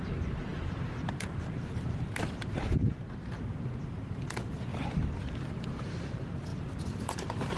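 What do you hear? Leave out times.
Handling noise while cauliflower leaves are handled.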